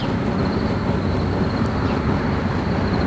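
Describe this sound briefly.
Mr. Volcano single-burner propane forge burner running with a steady rushing sound, firing the forge to cure its rigidized ceramic-wool lining and drive out moisture.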